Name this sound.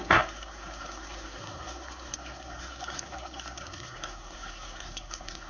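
simmering dal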